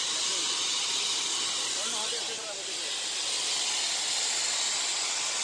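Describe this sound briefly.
A steady high-pitched hiss with faint voices underneath.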